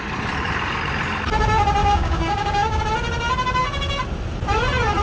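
A heavy multi-axle goods truck drives past on a dirt track. About one and a half seconds in, a tune of stepped notes starts over its running. Near the end this turns into a warbling tone that wavers up and down about twice a second.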